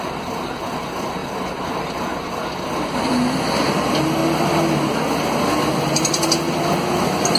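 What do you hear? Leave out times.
Mercedes-Benz OM457LA inline-six turbodiesel of an articulated O500 UA city bus pulling hard at full throttle, heard from inside the cabin.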